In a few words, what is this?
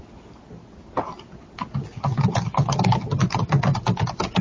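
keyboard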